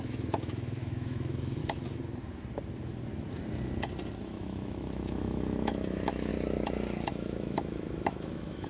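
Cleaver chopping fish on a wooden block: sharp knocks at irregular intervals, about a dozen in all, over the steady low rumble of an engine running, which grows louder about five and a half seconds in.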